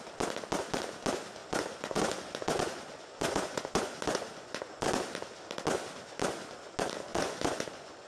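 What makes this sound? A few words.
fireworks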